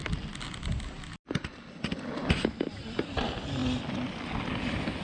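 Downhill mountain bike rolling over a dirt trail: tyre noise and scattered knocks and rattles from the bike, with wind noise on the microphone growing in the second half. The sound cuts out abruptly for an instant about a second in.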